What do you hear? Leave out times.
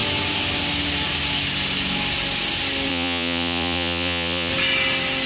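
Hammer mill (pulverizer) grinding maize kernels fed into its hopper: a loud, steady hiss over a machine hum, with a few tones that waver slowly in pitch.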